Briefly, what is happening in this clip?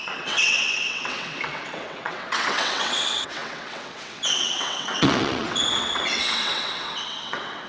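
Table tennis balls struck back and forth by bats and bouncing on the tables in fast rallies: a string of short, sharp pings ringing in a large hall.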